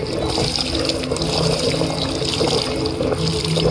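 Old gasoline pouring in a steady stream from the rusty filler neck of a tilted-up 1968 Chevrolet Impala fuel tank and splashing into a plastic drain pan, as the stale fuel is drained out.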